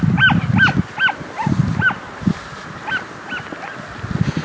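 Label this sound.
dog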